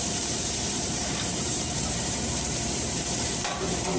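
Risotto sizzling in a sauté pan over a gas flame as it is stirred, a steady hiss. A single sharp click near the end.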